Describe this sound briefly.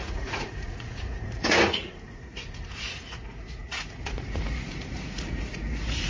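Metal clanks and clinks of a hinged wire fish-grilling basket being opened and handled on a gas grill's metal grate.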